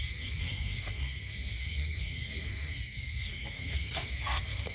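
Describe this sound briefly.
Steady high-pitched drone of insects at two pitches, with a few faint knife taps on a wooden chopping block.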